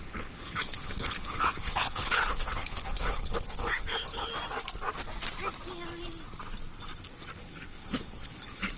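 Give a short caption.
Two dogs, a golden retriever and a yellow Labrador, playing close up.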